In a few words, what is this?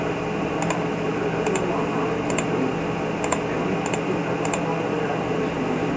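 computer mouse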